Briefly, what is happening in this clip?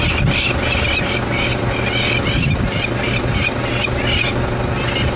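Animals at a kill calling over a carcass: many short, harsh, high calls come close together and overlap, with a few low thuds.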